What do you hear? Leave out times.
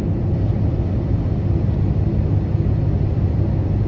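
Steady low rumble of a car driving on a highway, heard from inside the cabin: engine hum and road noise.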